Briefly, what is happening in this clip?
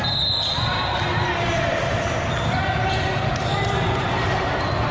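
Basketball bouncing on a hardwood gym court amid players' and spectators' voices, all echoing in a large hall.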